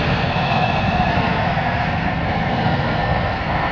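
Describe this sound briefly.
An Emirates Airbus A380's jet engines on its landing roll just after touchdown.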